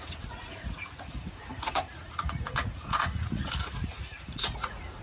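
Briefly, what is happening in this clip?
Close-up eating sounds: chewing and mouth clicks.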